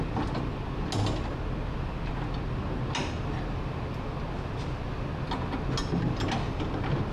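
Scattered sharp metallic clinks and knocks of hand tools and steel parts being handled under a car, the clearest about one and three seconds in, over a steady low hum.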